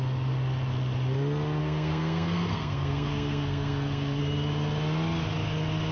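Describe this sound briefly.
1998 Polaris Indy 500 Classic snowmobile's two-stroke twin engine running under way. Its pitch swells and falls back several times as the throttle is opened and eased.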